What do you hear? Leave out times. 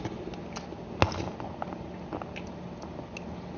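Close-miked chewing and mouth sounds of a person eating a macaroni, rice and chicken goulash with a metal spoon from a plastic tub, with a few sharp clicks scattered through.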